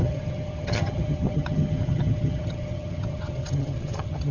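Small clicks and taps of a smartphone's plastic frame and a thin hand tool being handled, with a sharper click about a second in and low knocks of the frame being moved in the first couple of seconds. A faint steady tone hums underneath.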